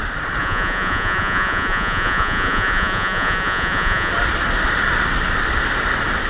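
Steady rush of breaking surf and choppy water washing around a camera held at the waterline.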